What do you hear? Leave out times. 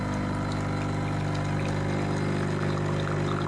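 Automatic coffee machine's pump running with a steady hum as coffee pours from its twin spout into a mug.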